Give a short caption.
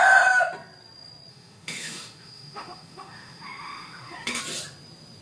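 A rooster crows.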